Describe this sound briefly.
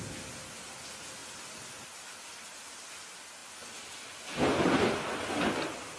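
Steady heavy rain with thunder.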